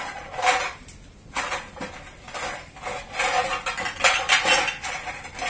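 Small props clinking and clattering against a ceramic bowl and the things inside it: a run of quick knocks, many ringing briefly.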